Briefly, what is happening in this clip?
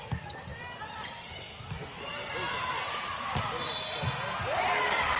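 Youth volleyball game in a gym: girls' voices calling and chattering over scattered ball hits and thuds on the court.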